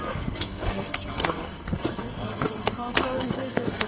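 Indistinct voices of people walking, with the scuff of footsteps and short knocks from handling a handheld camera.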